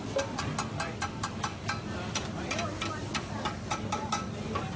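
Metal spatulas clanking and scraping against a large wok, about four strikes a second with a brief pause midway, as radish cake cubes are stir-fried over a steady sizzle of hot oil.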